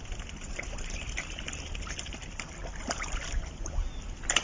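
Pond water splashing and dripping as black swans dip their bills and koi feed at the surface: scattered small splashes and drips, with a sharper splash near the end.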